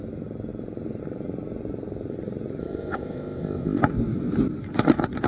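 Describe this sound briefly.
Steady low rumble of wind on an action camera's microphone by the sea.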